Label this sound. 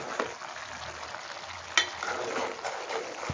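stirring food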